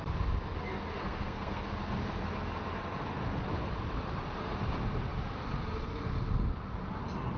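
Street traffic: a steady rumble of passing cars on a city road, swelling briefly about half a second in and again near the end.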